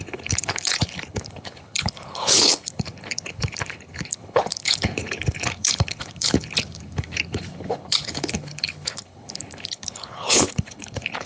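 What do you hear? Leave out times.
A person slurping and chewing thick, sauce-coated jajangmyeon noodles.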